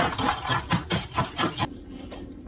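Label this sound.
spoon and bowl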